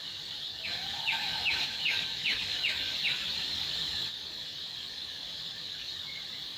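Steady high insect drone with a quick run of about seven short falling chirps around half a second in; the drone thins out a little past the middle.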